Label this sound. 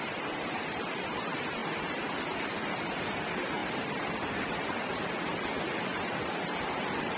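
rushing water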